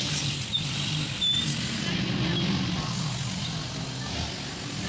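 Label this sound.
vehicle engine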